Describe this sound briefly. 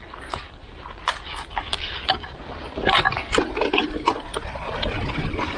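Mountain bike on a forest dirt trail.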